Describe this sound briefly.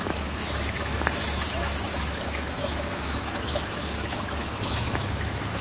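Water trickling steadily, as from a small rockery water feature.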